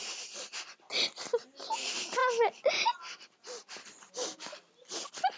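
Wheezy, breathy giggling in short bursts with a few high squeaky notes: a woman imitating a girl's laugh.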